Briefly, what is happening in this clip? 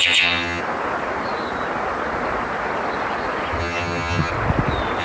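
Male northern cardinal singing: a few clear downslurred whistles.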